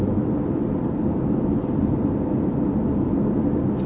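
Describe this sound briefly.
Steady drone of a car driving, heard from inside the cabin: engine and tyre noise holding an even level throughout.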